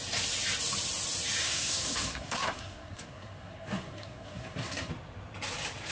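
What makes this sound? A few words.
water tap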